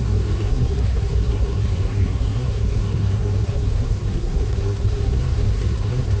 Courcelles, Belgique - Worrisome power station
Worrisome sound of a power station. Surprise at 2:40 mn, and apocalypse beginning at 3:43 mn !
Courcelles, Belgium, 3 June 2018, ~14:00